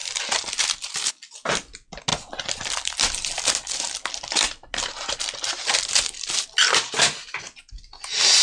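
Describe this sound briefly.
Bowman Chrome hobby packaging being torn open by hand: a run of irregular rips and crinkles of wrappers.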